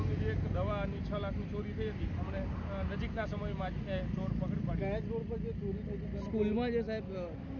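A man speaking, over a low rumble that fades about half a second in.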